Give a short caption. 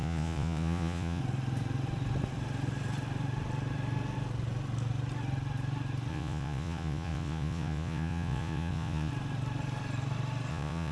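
Motorcycle engine running steadily with a low hum, heard from the rider's seat.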